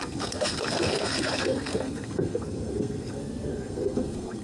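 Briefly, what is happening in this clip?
A small catfish splashing and thrashing at the water's surface beside a kayak as it is reeled in.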